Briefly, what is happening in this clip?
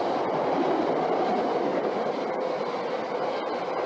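Class 60 diesel-electric freight locomotive passing at speed with a long train of tank wagons.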